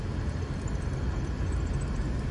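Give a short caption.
Cabin sound of a 1989 Volvo 240 GL driving on an unpaved road.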